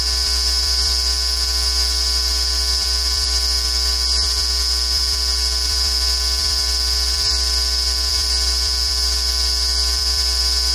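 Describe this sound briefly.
Steady electrical hum: a low drone with a thin, high whine over it, and no other sound.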